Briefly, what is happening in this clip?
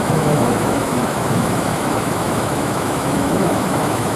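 Steady rushing background noise at an even level, with faint low murmurs in it.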